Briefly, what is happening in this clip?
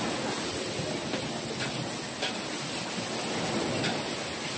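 Garlic-and-shallot spice paste sizzling in hot oil in a steel wok, stirred with a metal spatula.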